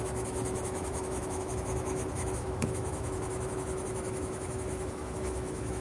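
A colored pencil shading on paper: a faint, steady scratching as the lead is worked over the page. A steady low hum runs underneath, and there is a single light click about halfway through.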